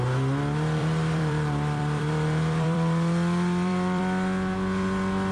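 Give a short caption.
Race car engine heard from inside the cockpit under hard driving.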